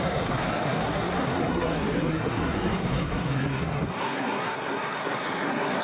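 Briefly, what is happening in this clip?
Roadside highway traffic: vehicles running past with a steady low engine hum and tyre noise, mixed with people's voices.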